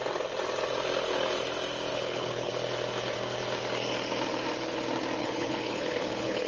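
Black+Decker 20-volt cordless reciprocating saw running steadily, its blade cutting through a clamped wooden board.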